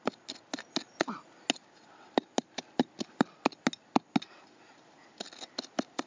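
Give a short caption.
Small hatchet chopping into hard red clay and stones.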